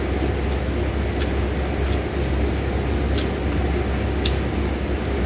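Hand-eating sounds: scattered small clicks and ticks as fried fish is picked apart with the fingers on a ceramic plate and chewed, over a steady low background hum. Near the end one sharper clink with a brief ring, like the plate being tapped.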